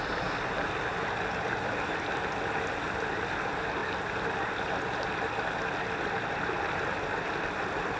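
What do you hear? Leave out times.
Steady rushing of flowing water.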